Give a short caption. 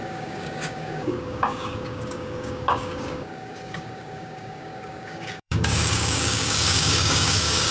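A few light clicks and taps.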